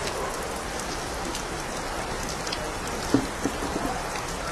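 Steady rain falling, with a few brief low knocks a little past three seconds in.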